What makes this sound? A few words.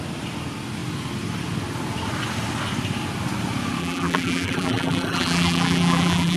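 vehicle engine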